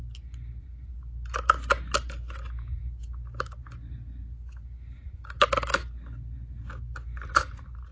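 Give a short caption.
Scattered clicks and taps of the CF210SP kit radio's small plastic case being handled and pressed together.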